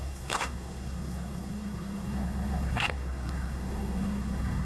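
A metal spoon dabbing masala paste onto steamed egg rounds on a clay plate, making two short scraping sounds, about half a second in and about three seconds in, over a steady low hum.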